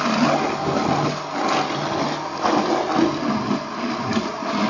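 Electric giò machine (a motor-driven bowl chopper) running steadily under its lid, grinding pork into smooth paste.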